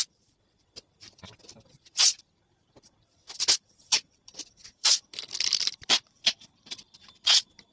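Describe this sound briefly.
Masking tape being pulled off the roll and torn, in more than a dozen short, sharp rips at irregular intervals, with near silence between them.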